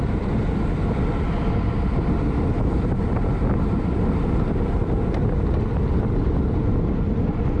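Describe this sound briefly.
Steady rush of wind on the microphone of a camera mounted on a racing bicycle at race speed, with road and tyre noise underneath.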